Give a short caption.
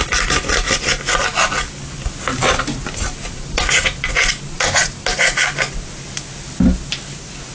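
A metal-tipped tool scraping pressed eyeshadow powder out of a palette's metal pans: bursts of quick, rhythmic scratching strokes with short pauses between them.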